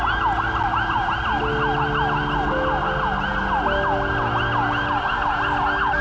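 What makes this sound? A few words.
siren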